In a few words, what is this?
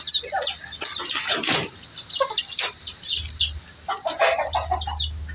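chicken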